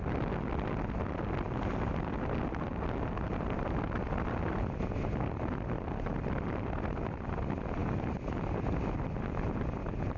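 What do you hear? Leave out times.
Steady running noise of a small wooden motorboat under way, with wind rushing on the microphone.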